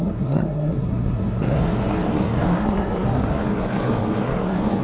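Motorcycle engine running steadily at highway cruising speed, with wind and road noise. Its note steps up slightly about one and a half seconds in.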